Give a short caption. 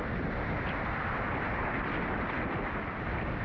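Breaking ocean surf and churning whitewater rushing around a microphone held at the water surface.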